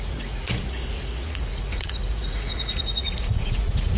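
Low wind rumble on the microphone that gusts near the end, a few sharp clicks, and a brief high trill from a bird about halfway through.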